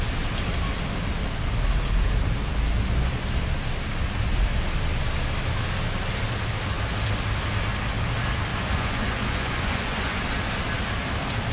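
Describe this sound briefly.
Steady summer rain falling on pavement.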